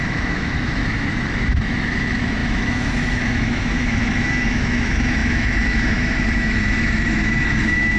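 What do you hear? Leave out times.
Steady road-traffic noise as a double-decker bus moves off along the street, with a thin steady high whine throughout.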